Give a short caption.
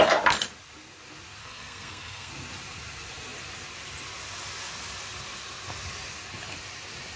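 Pieces of shakkarpara dough being pushed off a wooden board into a kadhai of hot oil, with sharp clicks and knocks of a knife against the board and pan.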